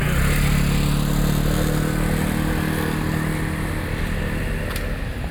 Ln., Sec., Dunhua S. Rd., Da’an Dist., Taipei City - SoundWalk
Daan District, Taipei City, Taiwan, November 2012